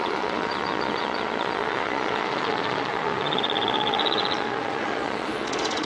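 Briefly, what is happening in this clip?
Class 66 diesel-electric locomotive running light engine, its two-stroke V12 diesel giving a steady drone that slowly fades as it moves away. Over it a small bird sings quick high chirps in two spells.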